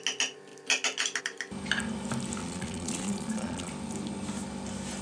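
A knife and a metal spatula cutting and scraping in a glass baking dish of hot, freshly baked casserole. A quick run of small clicks comes in the first second and a half. A soft steady hiss of the casserole still bubbling follows, with one knock near the end.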